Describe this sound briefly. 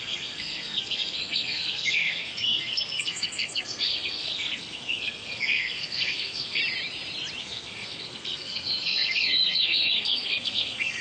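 A dense chorus of small songbirds chirping and twittering, many short high calls overlapping without a break, fairly faint.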